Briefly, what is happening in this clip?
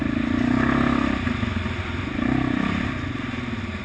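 ATV engine running while riding a trail.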